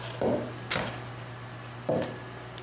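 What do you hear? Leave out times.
A cardboard product box being handled and opened, with four or five short knocks and light rubbing as it is set down and bumped on a wooden tabletop.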